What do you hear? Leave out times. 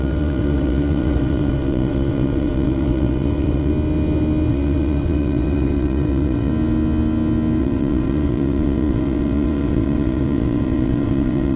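Cabin noise of a Boeing 737-800 in flight: steady rushing airflow and CFM56-7B engine noise, with a few steady humming and whining tones that drift slowly in pitch.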